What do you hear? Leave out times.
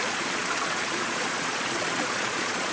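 Steady rushing of a shallow rocky forest stream.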